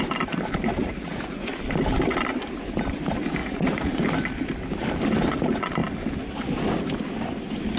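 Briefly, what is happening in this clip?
A rigid mountain bike riding fast over a bumpy dirt and root singletrack: steady tyre rumble on dirt and leaves, broken by frequent irregular knocks and rattles from the frame and parts as it hits bumps.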